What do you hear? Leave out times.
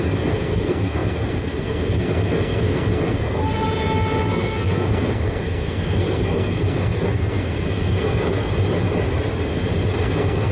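Maharajas' Express passenger coaches rolling past at close range: a steady rumble of wheels on the rails.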